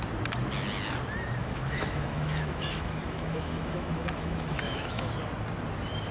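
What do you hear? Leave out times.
European goldfinches calling: short high chirps and twittering notes scattered through, over a steady low hum, with a few sharp clicks.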